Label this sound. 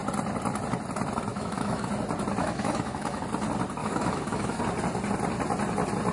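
V8 engine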